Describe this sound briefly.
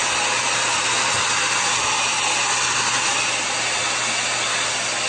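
Handheld hair dryer running: a steady rush of air with a faint low hum.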